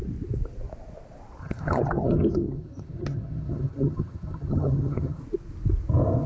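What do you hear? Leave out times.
Muffled underwater sound from a GoPro in its waterproof housing as a snorkeler swims: uneven low rumbling and gurgling of moving water and bubbles.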